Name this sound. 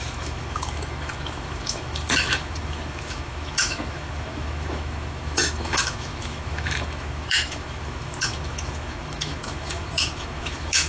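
cutlery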